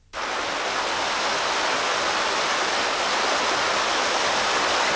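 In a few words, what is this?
river rapids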